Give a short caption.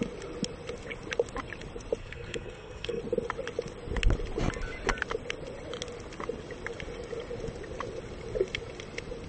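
Underwater sound on a coral reef: scattered sharp clicks and crackles over a faint steady hum.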